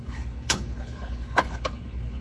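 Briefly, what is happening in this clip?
Scattered clicks and knocks as the lower unit of a Yamaha 115 outboard is worked loose and pulled off.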